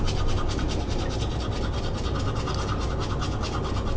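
Teeth being brushed with toothbrushes: fast, even scrubbing strokes close to the microphone.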